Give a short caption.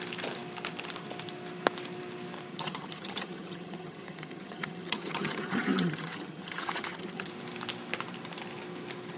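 Fabric pieces being handled and smoothed at a sewing machine: rustling and crinkling with scattered small clicks, over a steady faint hum.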